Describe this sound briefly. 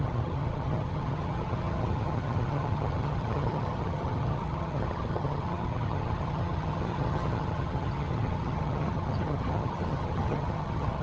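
Jeep engine running under a steady low drone, with tyre and road rumble, picked up from a camera mounted on the hood.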